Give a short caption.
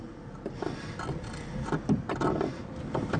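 Irregular metal knocks, clunks and scraping as a front suspension strut with its coil spring is worked up into the wheel arch under the upper control arm and fitted into place.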